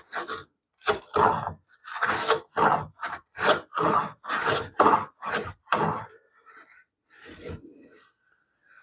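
Metal hand plane shaving a wooden board's edge in quick short strokes, about two a second, each a brief scraping swish. The strokes stop about six seconds in, leaving only faint rustling.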